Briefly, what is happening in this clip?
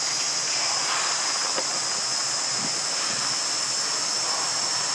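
Steady high-pitched drone of insects in the forest, unbroken throughout.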